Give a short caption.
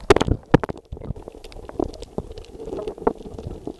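Underwater sound through a camera's waterproof housing: a steady muffled water hum.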